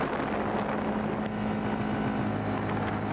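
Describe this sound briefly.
Yamaha Rhino side-by-side's engine running steadily at speed on a gravel road, a constant drone with wind on the microphone.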